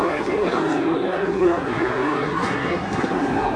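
Cattle mooing in long drawn-out calls, one after another and sometimes overlapping, over the steady background noise of a busy livestock market.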